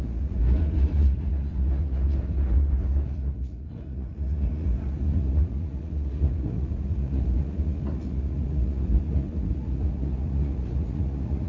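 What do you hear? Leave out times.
English Electric Millennium Car tram running along the track, heard from inside the car: a steady low rumble of wheels and running gear.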